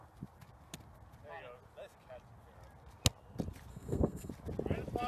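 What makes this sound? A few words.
ball kick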